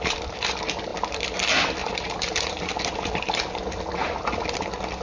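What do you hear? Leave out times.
Chicken korma simmering in ghee in a pot, bubbling and crackling steadily.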